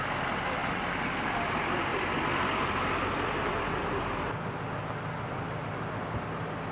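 An ambulance's engine and tyres as it drives slowly past. About four and a half seconds in, the sound changes abruptly to a steady low hum of idling emergency-vehicle engines.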